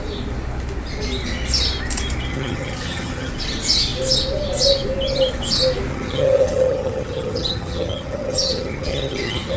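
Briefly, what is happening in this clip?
Birds.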